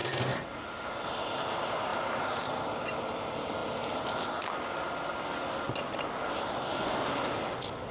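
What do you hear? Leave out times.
Heavy tow truck engine running steadily, with scattered metallic clinks and jingles of rigging gear being handled and stowed.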